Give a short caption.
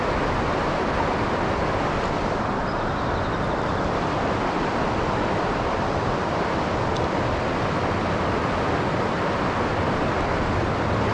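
Steady rush of flowing river water, an even noise with no breaks or changes.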